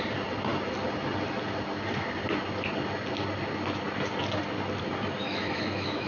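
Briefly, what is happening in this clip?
Eating by hand: chewing and wet mouth sounds, with fingers mixing rice on a steel plate and a few sharp clicks, over a steady background hiss.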